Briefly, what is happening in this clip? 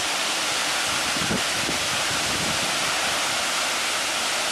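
Steady outdoor rush of wind and the ship's wake washing along the canal bank. Wind gusts buffet the microphone several times.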